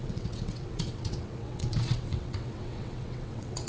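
Typing on a computer keyboard: irregular key clicks, busiest in the first couple of seconds and sparser after, over a low steady hum.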